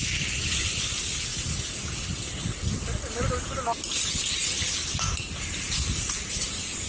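Food dropped into hot oil in a pan starts sizzling loudly about a third of half a second in, then keeps frying steadily. A utensil ticks and scrapes against the pan now and then as the food is stirred.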